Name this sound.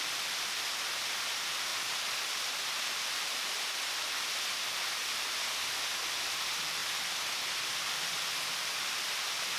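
waterfall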